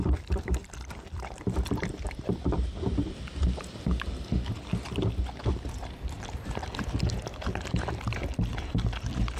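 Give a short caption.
Two dogs eating turkey from a wooden bowl: wet chewing, licking and smacking, with dense, irregular clicks and knocks throughout.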